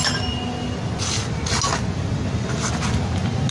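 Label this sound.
pliers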